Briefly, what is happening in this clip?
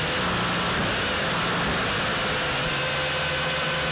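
Small camera drone's electric motors and propellers whirring loudly and close, as heard from the drone itself. The whine shifts in pitch a few times.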